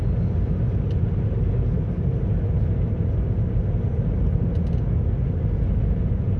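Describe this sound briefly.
Steady low rumble of a car driving along the road, engine and tyre noise heard from inside the cabin.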